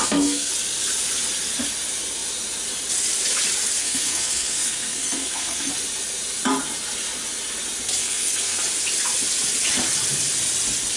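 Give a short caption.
Kitchen faucet running water onto a black nonstick grill pot being rinsed in a stainless steel sink, with a few short knocks as the pot is handled.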